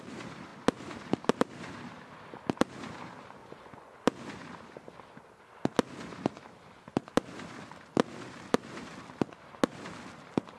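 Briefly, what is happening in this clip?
Pyro Crazy firework cake firing a rapid barrage: one sharp launch bang and burst after another, over a hiss.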